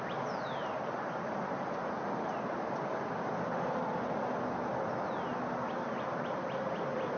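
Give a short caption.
Steady outdoor background hum with a few faint, high, falling chirps.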